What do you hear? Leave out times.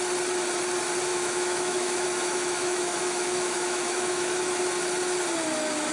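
Vitamix blender running at high speed with a steady motor whine, blending pineapple, yogurt, coconut milk and ice into a smoothie.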